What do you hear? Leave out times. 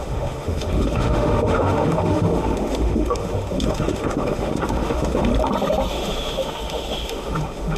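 A scuba diver breathing through a regulator, heard underwater.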